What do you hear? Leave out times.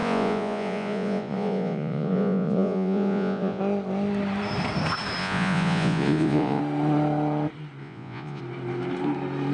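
Race car engines revving hard on a hillclimb, their pitch repeatedly rising and falling through throttle blips and gear changes, with tires squealing at times.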